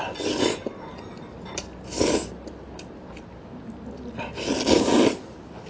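A person slurping noodles off chopsticks: three loud slurps about two seconds apart, with small wet clicks from the mouth between them.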